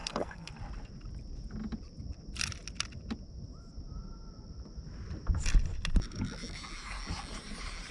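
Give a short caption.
Water sloshing and splashing around a kayak while a small fish is pulled out on a bobber rig, with a few sharp splashes and clicks.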